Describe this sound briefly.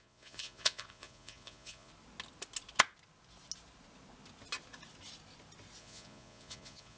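Scattered clicks and taps of a plastic wireless charging pad, a smartphone and a USB cable being handled on a wooden desk.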